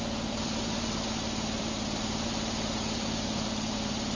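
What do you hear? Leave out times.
Engine-driven circular sawmill running.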